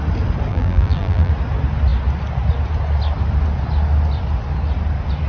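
Wind buffeting the microphone and a steady low rumble while riding a Divvy share bike along a concrete path. Faint short high chirps come about once a second.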